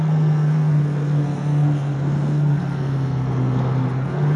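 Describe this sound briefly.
Jet ski engine running steadily at speed. Its drone shifts a little in pitch with the throttle.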